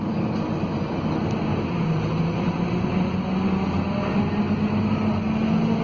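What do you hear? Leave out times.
Scania DC9 five-cylinder diesel and ZF Ecomat automatic transmission of a Scania K230UB city bus, heard from inside the cabin while driving, with a steady engine note and whining drivetrain tones that slowly rise in pitch.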